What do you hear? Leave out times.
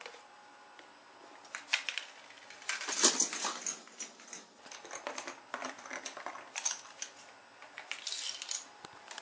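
Homemade chain-reaction machine running: bursts of rapid clicking and clattering as dominoes topple and a ball and small objects knock into one another, with pauses between the runs.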